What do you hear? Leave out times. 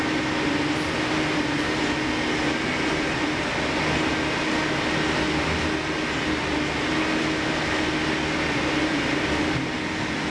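Loud, steady mechanical rumble of city street noise with a constant hum.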